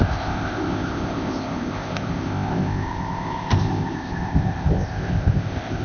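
Fire siren wailing. Its pitch slides slowly down, rises once about two and a half seconds in, then slides slowly down again, over a steady low rumble.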